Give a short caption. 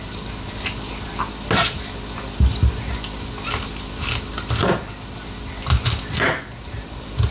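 Large kitchen knife cutting a head of raw cauliflower into florets on a cutting board.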